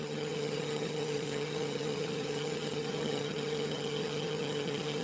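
Steady low hum with an even faint hiss, unchanging throughout.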